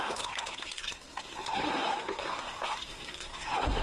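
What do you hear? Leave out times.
Water sloshing and splashing against and between the bamboo poles of a raft as it is poled along.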